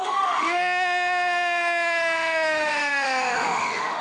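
A spectator's long held shout over crowd noise: one voice holding a single note for about three and a half seconds, sliding slowly down in pitch before it breaks off.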